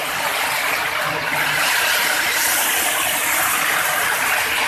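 Steady rushing of running water from a forest stream, which drops away abruptly near the end.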